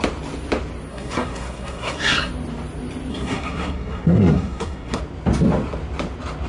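Knife scraping and clicking against the sides of a metal loaf pan as it is run around a freshly baked loaf to loosen it for turning out, with two louder knocks about four and a half and five and a half seconds in.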